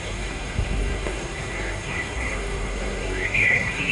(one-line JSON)
{"title": "Kruidtuin van Leuven, Kapucijnenvoer, Leuven, Belgique - Blackbirds", "date": "2022-06-06 18:24:00", "description": "Tech Note : Ambeo Smart Headset binaural → iPhone, listen with headphones.", "latitude": "50.88", "longitude": "4.69", "altitude": "28", "timezone": "Europe/Brussels"}